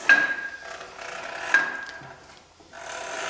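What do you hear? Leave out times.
Wooden hand-cranked winch of a model crane being turned to raise its load.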